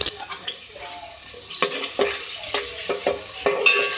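A spoon stirring sliced onions in hot oil in a metal cooking pot, scraping and knocking against the pot over a light sizzle of frying. The sound stops abruptly near the end.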